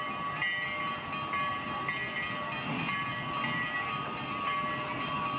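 The Glenbrook, a 2-6-0 narrow-gauge steam locomotive, running slowly while a bell rings in uneven strokes about once a second over a steady high ringing tone.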